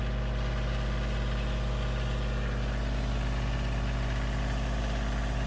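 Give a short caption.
Kioti CK2610 tractor's three-cylinder diesel engine running steadily, heard up close in the open engine bay while the fuel screw on its injection pump is being turned out.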